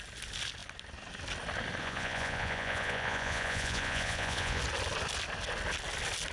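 Helicopter rotor and engine noise: a steady low pulsing rumble under a broad rushing hiss.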